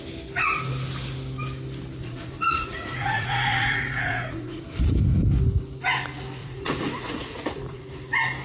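A rooster crowing, with short chicken calls before and after it, over a steady low hum. A loud low rumble lasting about a second comes about four and a half seconds in.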